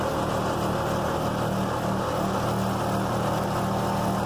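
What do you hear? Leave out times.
Packer 750 horizontal grinder's engine running steadily.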